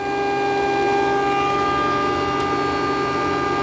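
Lincoln Electric SP-170T MIG welder switched on and idling, giving a steady, even electrical hum with several fixed tones in it.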